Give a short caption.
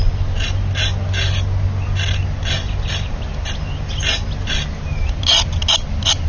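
Raw carrot being scraped with a hand vegetable peeler.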